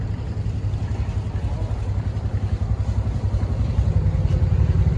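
A motorcycle engine running with a low hum that grows steadily louder toward the end as it comes closer.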